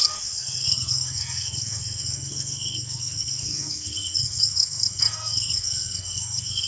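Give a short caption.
Field insects, crickets among them, trilling steadily at a high pitch.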